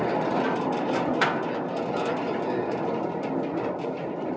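Monastery goods-hoist cage on its wheeled carriage rolling along steel floor rails: a steady rumble with one sharp clank about one and a half seconds in.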